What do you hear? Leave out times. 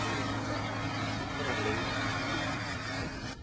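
Loud rushing noise over a steady low motor hum, from firefighting equipment working on an LNG pit fire: a large fan-type high-expansion foam generator and a hose line.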